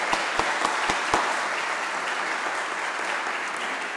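Audience applauding steadily, with a few louder, close single claps in the first second and a half.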